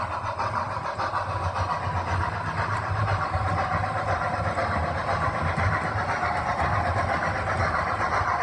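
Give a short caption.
HO scale model train double-headed by two steam locomotives running on the layout track.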